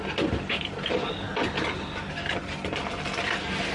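A cardboard figure box being opened and its cardboard insert pulled out: rustling and scraping of card, with several sharp knocks, the loudest about half a second in.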